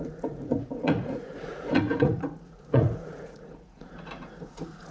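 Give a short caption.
Metal motorcycle steering parts and frame being handled: irregular clinks, knocks and clatter.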